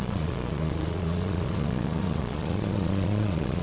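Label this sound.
lawn mower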